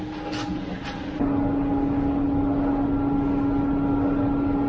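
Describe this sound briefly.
Concrete pump truck's engine running with a steady, unchanging drone.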